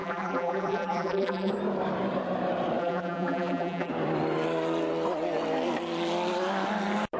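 Lister Storm race car's Jaguar-based V12 engine, loud at racing speed as the car goes by, its pitch dipping and climbing with the throttle. The sound breaks off abruptly near the end.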